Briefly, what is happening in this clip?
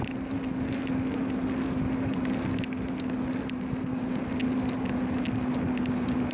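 A bicycle in motion: a steady hum that slowly sinks in pitch over wind and road noise, with frequent small rattles and clicks.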